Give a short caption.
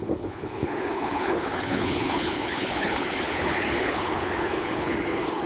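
Freight trains passing close: the steady running noise of wagon wheels on the rails. First an SNCF BB 26000-series electric locomotive with a train of tank wagons.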